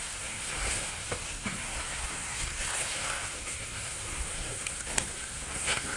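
Chopped meat sizzling in a black pot over an open wood fire, a steady hiss with a few faint crackles from the fire.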